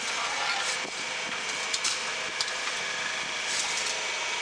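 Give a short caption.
Hydraulic paving-block press running with a steady hum from its power unit, overlaid by irregular scrapes and knocks as concrete mix and the feed tray are worked over the mould.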